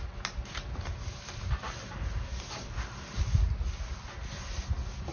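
Paper being rubbed in repeated strokes, a dry scraping rustle with a few light clicks, as glue is worked onto a magazine page.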